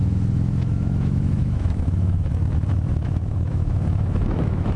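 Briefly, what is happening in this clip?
Harley-Davidson V-twin motorcycle engine running under way, its note shifting in pitch a few times, with wind noise buffeting the onboard camera's microphone.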